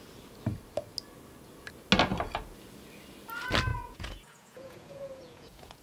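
Cookware being handled: a few scattered knocks and clatters, loudest about two seconds in, then a short clink with a brief ringing tone about three and a half seconds in.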